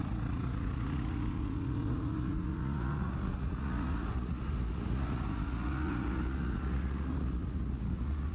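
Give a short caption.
Yamaha FZ-09's 847 cc inline three-cylinder engine under way on the road, with strong wind rush.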